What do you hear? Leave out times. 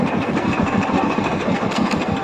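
The small engine of an outrigger fishing boat running steadily with a fast, even chug. A few light clicks and knocks sound over it.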